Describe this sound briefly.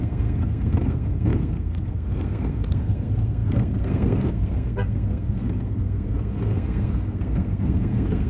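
Car driving on a rough, patched asphalt road, heard from inside the cabin.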